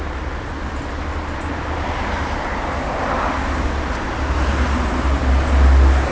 cologne, aachenerstrasse, small dog
kleiner dackel mit klingelndem halsband, läuft und pinkelt auf den bürgersteig, läuft weiter
soundmap nrw: social ambiences/ listen to the people - in & outdoor nearfield recordings